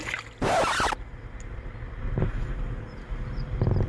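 A short splash of water about half a second in as a small bass is let go at the water's edge, over a steady low rumble. A brief low thump comes near the end.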